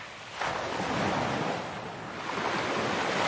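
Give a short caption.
Sea waves breaking and washing ashore.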